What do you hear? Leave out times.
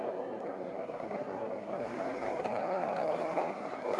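Wind rushing over the microphone of a paraglider in flight, swelling and easing.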